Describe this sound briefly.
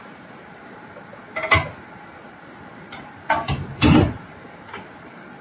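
A loft ladder being worked down from an attic hatch with a hook pole: scattered metallic clinks and knocks, a few at a time.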